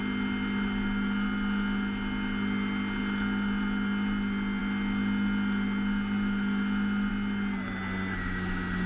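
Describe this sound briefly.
Electric motor and propeller of a Multiplex EasyStar II radio-control plane, running with a steady whine. Its pitch steps to new levels as the throttle changes.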